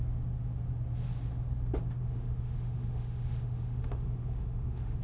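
Room tone: a steady low hum with faint hiss, broken by a few soft clicks, about two seconds in and again near the end.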